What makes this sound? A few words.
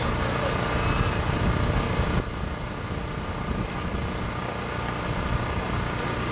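background noise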